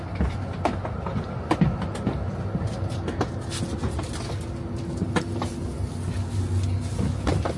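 Tour bus engine running with a steady low rumble, with scattered clicks and knocks over it.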